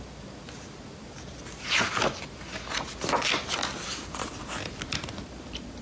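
Pages of a children's picture book being turned: soft paper rustles and crinkles about one and a half seconds in and again a second later, then a few lighter handling ticks.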